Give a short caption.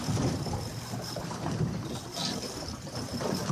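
Wind and sea noise aboard a boat on open water: an uneven rumble that swells and dips, with water washing against the hull.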